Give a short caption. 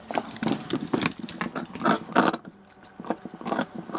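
American Bully dog licking and chewing at a chunk of ice.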